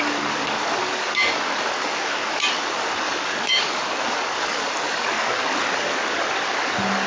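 A machete strikes a husked coconut three times, about a second apart, each hit a sharp crack with a short metallic ring, splitting the shell open. A rocky stream runs steadily behind.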